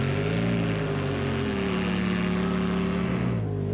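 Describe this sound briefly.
Side-by-side UTV engines running hard on snow.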